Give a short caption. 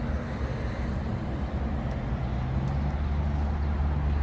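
Steady road traffic: cars running past in a continuous low rumble.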